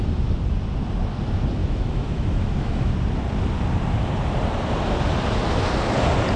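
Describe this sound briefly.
Heavy ocean surf breaking and rushing, with strong wind buffeting the microphone.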